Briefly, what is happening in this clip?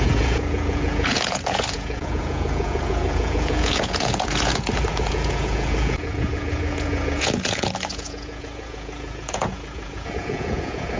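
Hard plastic toy excavator cracking and snapping as a car tyre rolls onto it and crushes it: a dozen or so sharp cracks spread through, some in quick pairs.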